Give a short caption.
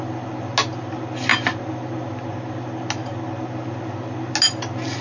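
Metal kitchen utensils clinking against dishes: a handful of sharp clinks with a brief ring.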